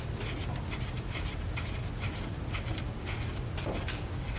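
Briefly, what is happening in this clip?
Scattered light clicks and taps of metal as brake-line fittings are threaded into a master cylinder and worked with a wrench, over a steady low hum.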